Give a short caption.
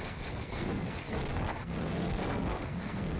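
Loud rushing wind buffeting the microphone of a camera riding on a descending rocket's airframe under parachute, gusting and flickering unevenly throughout.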